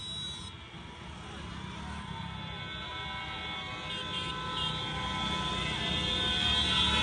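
A large pack of motorcycles riding toward the listener, their engines growing louder toward the end, with several steady high tones held over the engine noise.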